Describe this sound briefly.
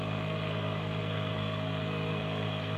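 Aquarium air pump humming steadily, with air from an air stone bubbling up through the water.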